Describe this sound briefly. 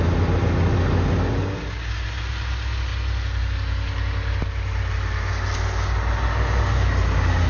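Snowmobile engine running under throttle as it is driven back and forth over the snow, its pitch rising and falling with the throttle.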